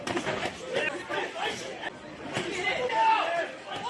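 Overlapping voices of spectators calling and chattering around a boxing ring during an amateur bout, with a few short knocks near the start.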